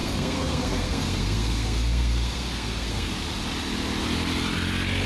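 Road vehicles pulling away over a railway level crossing as the barrier lifts: motor scooter and car engines, with the rumble swelling about two seconds in. Near the end a motorcycle engine comes in, rising in pitch as it accelerates.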